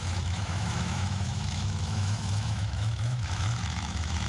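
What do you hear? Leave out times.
Several demolition-derby pickup trucks' engines running and revving together, their pitches rising and falling over one another as the trucks drive and collide in the dirt arena.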